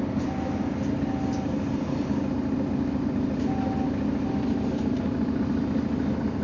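Mercedes-Benz Citaro city bus engine idling steadily while the bus stands at a stop. Short faint beeps sound in pairs, about a second in and again around four seconds in.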